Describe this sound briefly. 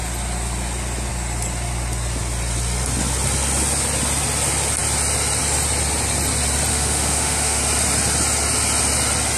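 LKT forestry skidder's diesel engine running steadily while the chained-up skidder drives slowly over a muddy forest track.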